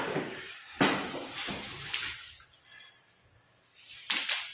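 Bubble wrap on an office chair rustling and crinkling as it is pulled and handled, in a few separate bursts: the loudest at the start, another about a second in, and a last one a little past four seconds in.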